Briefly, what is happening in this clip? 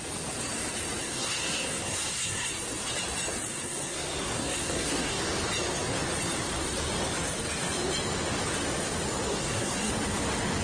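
Freight train of tank cars, covered hoppers and boxcars rolling past close by: a steady loud noise of wheels on the rails, with a thin high wheel squeal coming and going.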